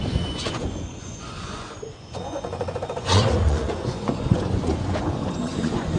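Mercury Verado 300 V8 outboard starting a little over halfway through and settling into a quiet, steady idle in its normal (non-sport) exhaust mode.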